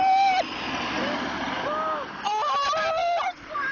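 Girls shrieking and squealing in short high-pitched bursts, one near the start, softer arching cries in the middle and a louder stretch of overlapping squeals just past halfway, over the rushing noise of passing road traffic.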